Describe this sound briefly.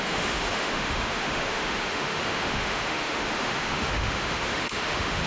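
Wind rushing over the microphone.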